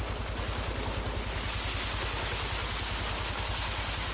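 Tubewell outlet pipe pouring a heavy jet of water into a brick tank, splashing, over the steady rapid low beat of the pump's engine running.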